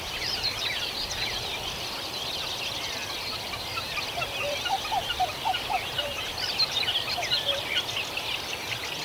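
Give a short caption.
Songbirds singing in a chorus of short, high chirps and trills.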